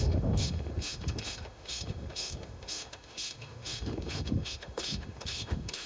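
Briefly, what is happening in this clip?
Hands twisting and pushing a tight-fitting sleeve over its O-rings onto a BMW 335i throttle body.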